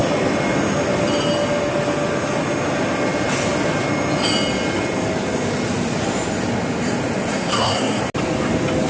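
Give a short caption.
External cylindrical grinding machine running, its wheel grinding a metal shaft under coolant spray: a steady mechanical drone with a few sharp clinks.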